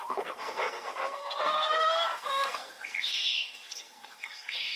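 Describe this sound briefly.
Chickens clucking, with several short, harsh, loud squawks among the calls.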